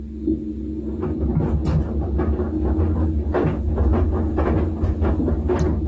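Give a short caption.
Haier I-Pro Series 7 front-loading washing machine tumbling wet laundry in its wash phase: a steady motor hum with irregular splashing and soft thuds of clothes dropping in the drum.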